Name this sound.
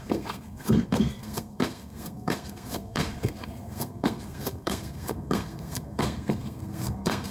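playing cards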